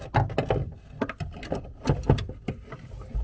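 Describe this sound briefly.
Irregular metal knocks and clanks as a steel clutch pedal assembly is pushed and worked into a VW Beetle's floor tunnel, over a low handling rumble.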